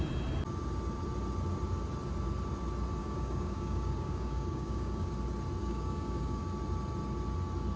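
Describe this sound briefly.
Helicopter turbine engine and rotor running steadily, a loud low drone with a steady high whine over it, heard from inside the cabin in flight. The whine jumps abruptly in pitch a few times.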